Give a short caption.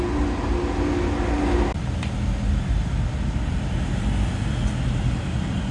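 Steady low rumble of road traffic, with a few sharp clicks and taps.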